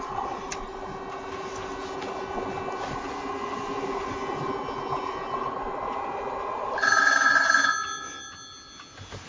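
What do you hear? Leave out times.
Steady low droning tones.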